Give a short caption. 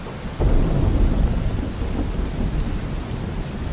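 Steady heavy rain with thunder rumbling.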